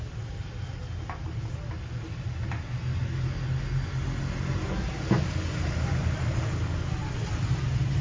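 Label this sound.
motor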